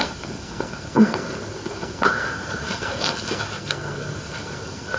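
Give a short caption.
Border collie puppy's soft, puffing breaths and sniffs, with a handful of sharp taps and knocks.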